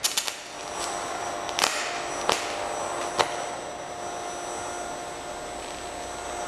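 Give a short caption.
TIG welding arc from a Paton VDI-250P inverter welder.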